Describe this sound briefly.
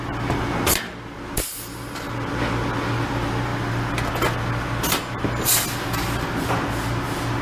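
Blind rivets being pulled with a rivet puller to fasten aluminium wing ribs to the spar. Each rivet sets with a sharp snap, and several snaps come at irregular intervals over a steady workshop hum.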